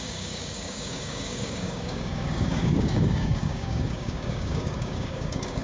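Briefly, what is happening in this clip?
Engine-driven saw milling aromatic cedar. The engine runs steadily under a bright, even hiss.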